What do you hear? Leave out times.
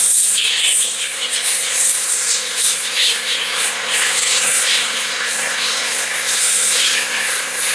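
Pressure washer jet blasting against a pumpkin: a steady, loud hiss of spraying water over the machine's constant hum.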